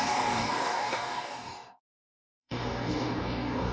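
Handheld hair dryer blowing on a washing machine's wet wiring connectors, fading out about two seconds in. After a brief silence, an LG front-load washing machine runs with a steady low hum, working normally after its connectors were dried.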